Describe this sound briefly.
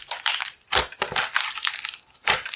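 Clear slime and soft modelling clay squeezed and kneaded by hands, giving a run of small crackles, pops and squelches.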